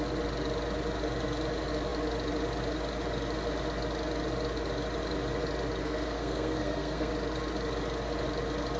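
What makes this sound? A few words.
hum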